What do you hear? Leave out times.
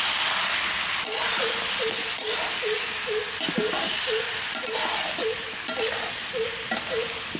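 Pumpkin, amaranth greens and shrimp sizzling in a wok.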